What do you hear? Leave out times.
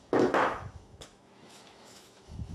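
Crackers being crushed with a pestle in a mortar.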